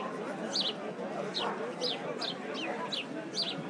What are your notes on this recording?
A short walk into the Christiania district, a free area motivated by anarchism. People discussing, drinking a lot, and buying drugs to sellers.